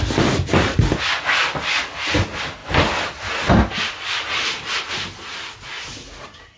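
A cloth rubbing over the painted metal panels of a laundry appliance in quick back-and-forth wiping strokes, with one louder knock about three and a half seconds in; the strokes fade out near the end.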